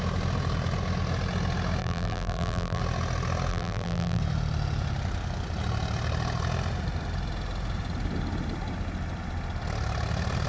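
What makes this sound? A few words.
tractor engine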